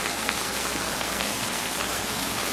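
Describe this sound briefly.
Steady rain falling, a continuous hiss with scattered patters of individual drops.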